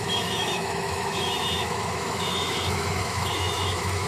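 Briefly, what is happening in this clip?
Rice combine harvester's diesel engine running steadily as it cuts paddy.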